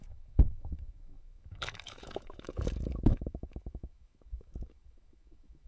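Waterproof action camera going down through a hole in the ice into the lake: a loud knock against the housing under half a second in, then splashing and a quick run of muffled knocks and bubbling as it goes under water.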